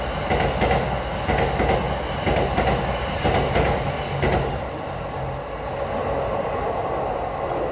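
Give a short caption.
EF81 electric locomotive hauling a rake of E26 Cassiopeia coaches passing at speed.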